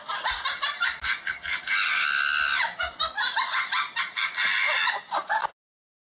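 Chicken clucking in a quick run of short clucks, with a longer held call about two seconds in, cutting off suddenly about five seconds in. It is a dubbed comic sound track; no bird is in the picture.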